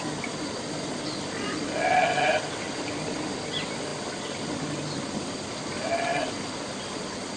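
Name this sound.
animal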